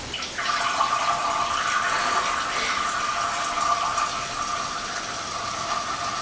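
Sphynx cat urinating into a toilet through a training seat insert: a steady trickle of liquid into water that starts a little under half a second in and keeps a fairly even pitch.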